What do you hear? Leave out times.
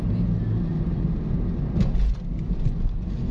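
Steady engine hum and road rumble heard inside the cabin of a moving car.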